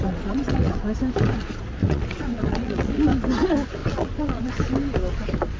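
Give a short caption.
Indistinct conversation among a group of people walking together, too unclear to make out words, over a steady low rumble on the microphone.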